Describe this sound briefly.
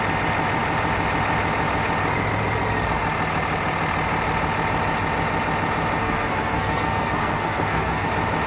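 Freightliner bucket truck's diesel engine running steadily, with a steady whine from the Altec AT37G's hydraulics as the aerial boom is raised.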